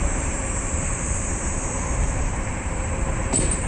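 Wind rumbling on the microphone over a steady outdoor background, with one sharp click about three and a half seconds in.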